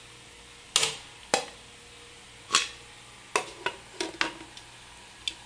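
Metal pressure cooker lid being set on the pot and twisted shut: a string of about nine sharp metal knocks and clicks as lid meets rim and the handle is turned, ending with the lid clicking into its locked position.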